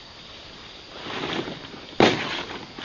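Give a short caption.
Large banana leaves rustling and crinkling as they are handled and laid out, with a few sharp snaps.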